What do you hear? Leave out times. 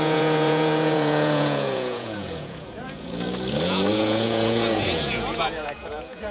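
Portable fire-sport pump engine revving up to full speed and running steadily and loudly while pumping water.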